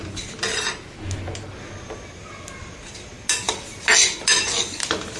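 Metal spoon scraping and clinking against a kadhai as white sesame seeds are stirred while dry-roasting. The strokes are irregular, with the loudest cluster a little past halfway.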